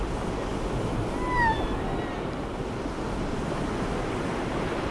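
Sea water washing around a kayak in small surf, an even rush of noise, with a short high call that rises and falls in pitch about a second in.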